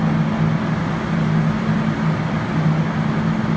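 A steady low mechanical hum with an even hiss underneath.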